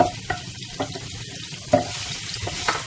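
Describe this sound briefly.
Chopped garlic and onion sizzling in oil in a nonstick frying pan, stirred with a wooden spatula that knocks and scrapes against the pan in many sharp, irregular taps over a steady frying hiss.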